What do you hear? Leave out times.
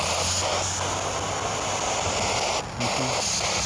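A spirit box scanning radio frequencies: a steady hiss of radio static that cuts in suddenly.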